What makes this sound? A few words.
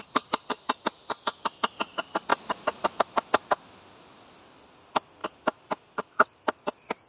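hatchet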